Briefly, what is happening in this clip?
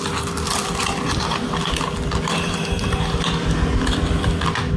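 Clear plastic wrapping and blister tray of a boxed diecast model car crinkling and tearing as it is cut off and pulled out, with irregular crackles and clicks throughout.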